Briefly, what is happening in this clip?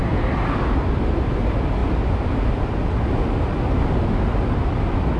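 Steady wind rushing over the microphone, with road and tyre rumble, from an electric motorcycle riding at speed; there is no engine note.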